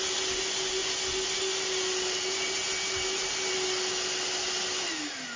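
Goblin Aquavac Bulldog wet-and-dry vacuum cleaner running nice and quiet, a steady motor hum under the rush of air. About five seconds in it is switched off and the motor winds down, its hum falling in pitch as the sound fades.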